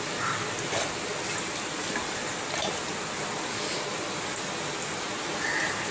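Scattered soft taps and clicks as pieces of boiled, squeezed pointed gourd are put into a stainless steel mixer-grinder jar, over a steady hiss. A sharp click near the end is the loudest.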